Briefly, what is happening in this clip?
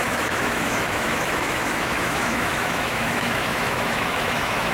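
HO scale model freight train rolling past: a steady whir and rattle of the wheels and motors on the track.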